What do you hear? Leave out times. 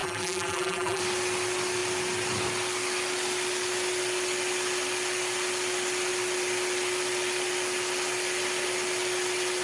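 K9 heavy-duty high-velocity pet dryer blowing air through its hose onto a dog's thick coat: a steady rushing of air with a constant hum, unchanged throughout.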